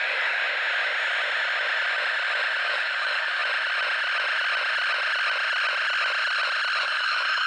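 Loud, steady, harsh distorted noise like static, with a hissy band that sinks slightly in pitch over the stretch.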